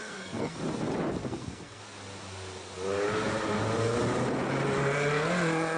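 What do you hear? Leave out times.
Volkswagen Lupo race car's engine revving hard through a slalom.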